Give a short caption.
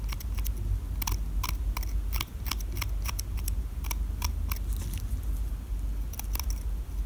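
Craft knife blade scraping at the eye opening of a 3D-printed resin doll head, worked with the back of the blade.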